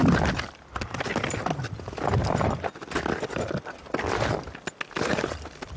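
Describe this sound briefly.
Boots crunching in snow with trekking poles planted, in a steady walking rhythm of footsteps.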